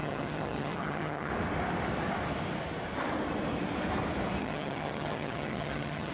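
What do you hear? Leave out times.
Liebherr 974 demolition excavator working its demolition tool into the steel wall of a double-walled oil tank: a steady engine and hydraulic drone under load, with grinding and creaking of sheet steel, brief metal squeals and a few sharp clanks.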